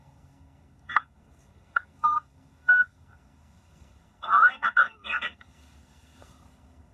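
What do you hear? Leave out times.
Short, broken snatches of a person's speech with pauses between, over a steady low electrical hum.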